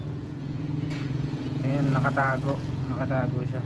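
People talking, the clearest voice about two seconds in, over a steady low mechanical hum.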